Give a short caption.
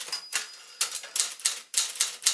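A 1975 Adler J5 manual portable typewriter being typed on at a brisk pace.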